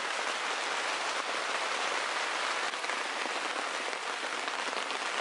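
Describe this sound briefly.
Rain falling.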